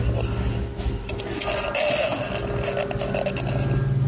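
A screwdriver tip scraping sludge off the pleated metal mesh screen of a reusable K&P oil filter, in a cluster of short scratchy strokes around the middle, the loudest near two seconds in. A steady low hum runs underneath.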